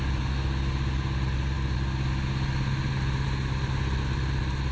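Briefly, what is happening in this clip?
The piston engine and propeller of a Piper PA-18 Super Cub seaplane droning steadily in level flight, heard from inside the cockpit.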